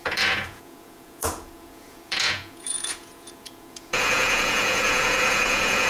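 A few sharp metallic clinks and taps of a steel rod against an old bronze part held in a steel machine vise. About three and a half seconds in they give way to the steady running of a milling machine with a twist drill boring into a brass block.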